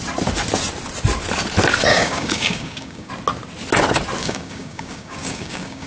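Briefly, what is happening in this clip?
Paper leaflets and the cardboard packaging being handled: light rustling with a few sharp clicks and taps as the sheets are lifted out of the box.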